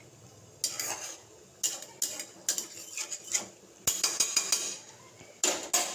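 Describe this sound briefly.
A metal spoon scrapes and clinks against the sides of a kadai as cauliflower in curd gravy is stirred.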